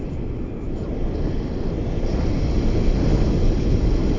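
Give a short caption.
Wind buffeting the action camera's microphone during a tandem paraglider flight: a loud, steady low rushing.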